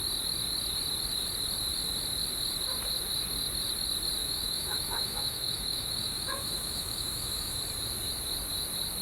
Shilin District, Taipei - Roadside
Cicadas, Dogs barking, Traffic noise, The sound of water, Sony PCM D50 + Soundman OKM II